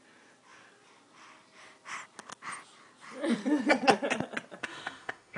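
Baby panting and breathing noisily with its tongue out, then a louder wavering vocal sound about three seconds in, lasting a second or so.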